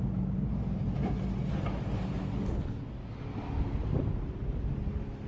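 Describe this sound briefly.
A motorboat's engine running steadily as the boat passes through the channel.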